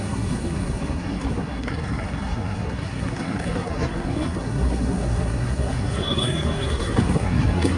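Steady low rumble of riding a bicycle along a paved street: wind on the microphone mixed with tyre noise.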